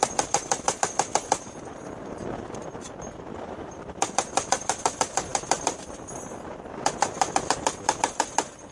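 Turret-mounted heavy machine gun firing three bursts of about a dozen rounds each, at about seven shots a second, with short pauses between the bursts.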